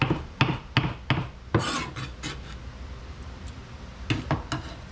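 Kitchen knife chopping shucked oysters on a plastic cutting board: about five quick blade knocks, then a scrape near 2 seconds, and three more knocks past 4 seconds.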